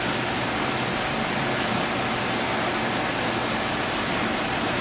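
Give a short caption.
Steady, unchanging rushing hiss of aquarium fish-room equipment: running water and aeration, with a faint high whine held throughout.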